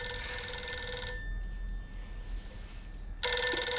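Telephone bell ringing in its ring-and-pause pattern: one ring stops about a second in, and the next ring starts after a pause of about two seconds, near the end.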